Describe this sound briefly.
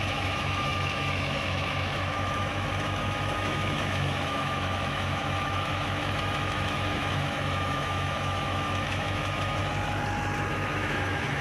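Ghazi 65 hp diesel tractor driving a wheat thresher, the engine running steadily under load with the thresher's drum and fan turning.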